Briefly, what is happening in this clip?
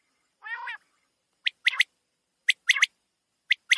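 Common quail calling: quick, sharp notes in groups of two and three, repeated with short gaps.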